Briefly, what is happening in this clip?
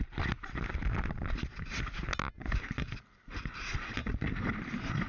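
Handling noise from a small camera being gripped and moved about: rubbing and scraping right on its microphone, with many sharp knocks.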